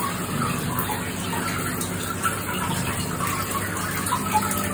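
Aquarium filter water trickling and splashing steadily into a goldfish tank, over a faint steady low hum.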